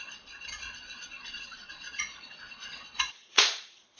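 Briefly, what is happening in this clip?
A fork beating eggs and milk in a glass baking dish.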